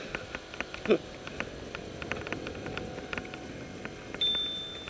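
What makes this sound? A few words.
bicycle bell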